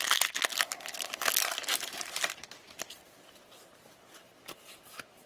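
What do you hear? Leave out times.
Topps baseball cards being flipped and slid past one another by hand, a dry crackly rustle full of small clicks.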